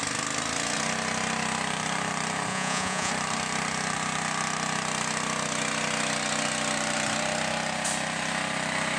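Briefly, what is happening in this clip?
Small single-cylinder petrol engine running steadily, driving a fish-feed pellet extruder as it turns out floating pellets.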